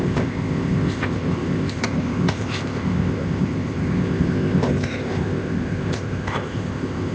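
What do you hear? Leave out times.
A metal spoon stirring ground meat and mushrooms in a stainless steel pot, with repeated short clinks and scrapes against the pot's sides, over a steady low rumble.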